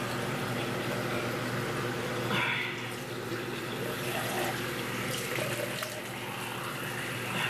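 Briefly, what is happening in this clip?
Bathroom sink tap running steadily.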